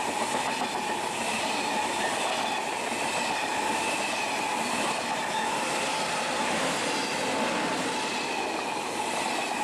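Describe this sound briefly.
Trains passing through a station.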